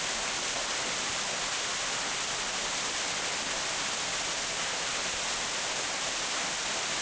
Small Waterfall (more distant approach)
At the National Park of Germany. In some spots there is unfortunately a little bit of recorder movement noise. But there is still a lot of audio that can be used without a problem. Normalized +6db.
waterfall, waterfall-distant-recording